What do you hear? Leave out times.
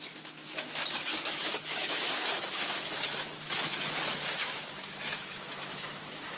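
Komatsu PC350LC hydraulic excavator tearing down a building: wood and debris cracking, splintering and crashing as the bucket pulls the structure apart, over the machine's steady diesel engine.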